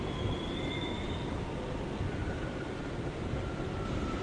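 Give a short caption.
Interior rumble of an R179 subway car as the train slows into a station and comes to a stop, steady and even, with faint high whines from the running gear drifting slowly down in pitch.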